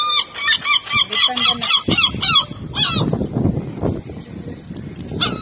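A seagull calling: one drawn-out note, then a fast run of short yelping notes, about five or six a second, for roughly two and a half seconds. Two single calls follow, near the middle and near the end, over a low rumble.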